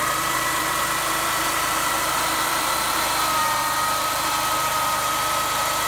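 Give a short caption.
Peterson WPF swingblade sawmill running, its engine and spinning circular saw blade making a steady high whine while the blade is pushed through a stump to cut a slab.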